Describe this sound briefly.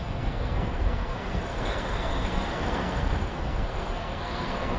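Tractor-trailers pulling past at low speed: diesel engines running and tyres on pavement.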